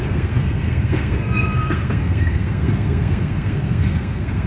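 Freight train of covered hopper cars rolling steadily past, a continuous low rumble of steel wheels on the rails.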